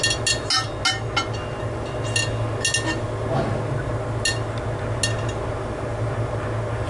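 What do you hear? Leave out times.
Light clinks and taps of skewered fish being set down on the metal wire rack inside a German Pool halogen oven's glass bowl, each ringing briefly.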